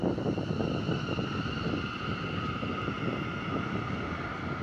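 New York City Subway J train pulling out and moving away: wheels rumbling on the rails under a steady electric whine of several high tones from its traction motors, slowly fading as it goes.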